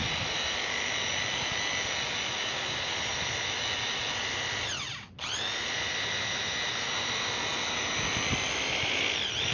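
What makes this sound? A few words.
power tool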